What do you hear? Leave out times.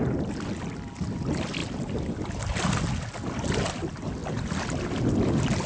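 Shallow water sloshing and splashing as a person wades through it, dragging a cast net. The sound comes in uneven surges, with wind buffeting the microphone.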